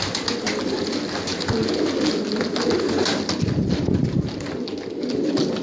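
Many pigeons cooing over one another, with scattered short clicks and rustles among them.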